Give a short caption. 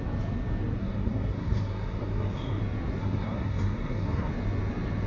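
PKP Intercity electric train moving along an underground station platform, its traction motors whining in steady tones over the rumble of the wheels.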